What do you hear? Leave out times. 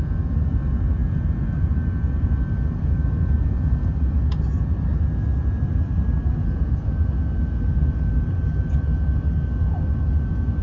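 Airbus A380 cabin noise.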